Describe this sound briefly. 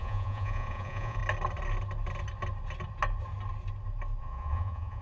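Camaro engine idling with a steady low rumble, heard from inside the car's cabin.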